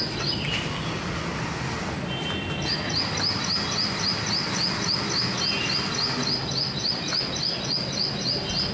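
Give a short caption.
Outdoor morning ambience of birds calling.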